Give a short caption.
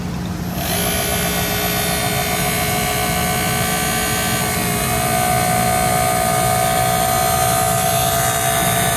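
NAVAC NP2DLM 2 CFM cordless 18-volt vacuum pump running while evacuating an air-conditioning system.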